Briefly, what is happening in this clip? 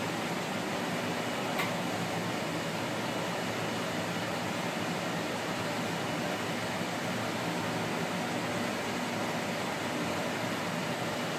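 Steady hum and hiss of an SPS Technoscreen automatic screen printing press and its sheet feeder running.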